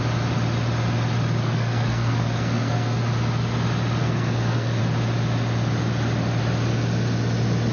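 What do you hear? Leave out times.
Steady drone of a 2003 Columbia 350's six-cylinder piston engine and propeller in flight, heard inside the cabin. It is a constant low hum at an unchanging pitch, with a hiss of air above it.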